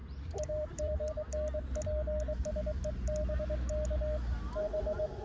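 Morse code (CW) keyed on a paddle: the transceiver's sidetone beeps dots and dashes at one steady pitch, each element with a sharp key click, sending 'QSB AGN PSE BK' (signal fading, please repeat). About four seconds in, the keying and clicks stop and a louder received CW signal starts, the other station's reply.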